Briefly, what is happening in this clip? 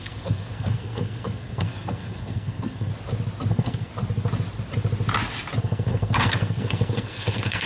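Electriq tabletop dishwasher boiling water to make steam for its wash cycle: a steady low hum with a fine crackling and popping of water coming to the boil.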